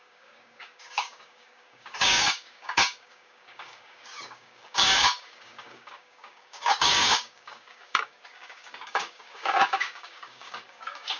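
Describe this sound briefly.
Knocking and clattering of timber and MDF shelving being handled and fixed together.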